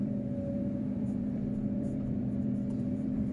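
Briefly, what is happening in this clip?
Kobelco SK250-8 excavator's diesel engine running steadily under working load while the boom and bucket dig.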